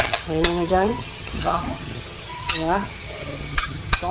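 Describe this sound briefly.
Mushrooms sizzling in a caramelizing soy and sugar sauce in a nonstick frying pan over a high gas flame, stirred with a metal spoon that scrapes along the pan.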